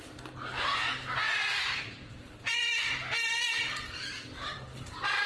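Parrots in the aviaries squawking: a series of loud, harsh calls, several with a wavering pitch.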